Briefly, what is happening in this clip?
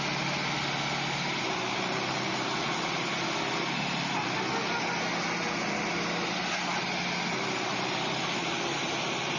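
Sonalika DI 60 tractor's diesel engine running hard and steadily as the tractor, bogged in deep mud, tries to pull itself out, its pitch shifting slightly now and then.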